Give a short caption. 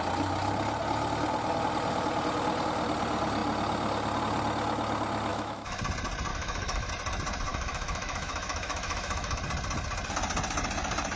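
Heavy vehicle engine running with an idling, knocking beat, heard as tractor and backhoe-loader engine sound.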